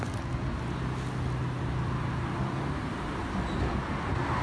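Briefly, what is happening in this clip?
Steady street traffic noise.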